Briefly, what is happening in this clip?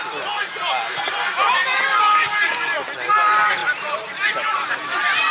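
Indistinct voices of spectators and players on a football pitch: chatter and calls with no clear words.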